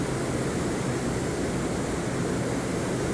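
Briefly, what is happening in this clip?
Gravity-feed paint spray gun spraying, a loud steady hiss of compressed air.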